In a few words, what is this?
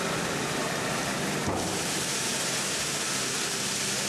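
steam locomotive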